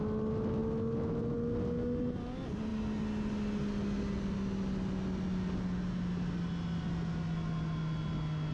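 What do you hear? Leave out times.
Triumph Daytona 675's inline three-cylinder engine, fitted with a BMC racing air filter, heard from the rider's seat while riding.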